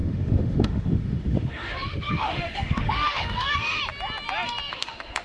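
Wind rumbling on the microphone, then several high women's voices shouting and cheering together in overlapping calls, with a few sharp claps near the end.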